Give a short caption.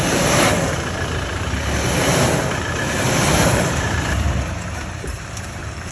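Four-wheel-drive engines running low and steady as the vehicles crawl up a rocky dirt track.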